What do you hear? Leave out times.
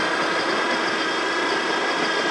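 Built-in conical burr grinder of a Breville Barista Touch Impress espresso machine grinding coffee beans into the portafilter for a double shot. The motor runs steadily, starting at once.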